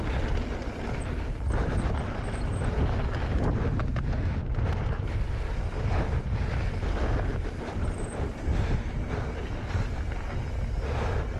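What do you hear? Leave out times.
Wind rushing over the microphone of a mountain bike descending a dirt trail, over the steady sound of tyres rolling on dirt, with the bike clattering over bumps now and then.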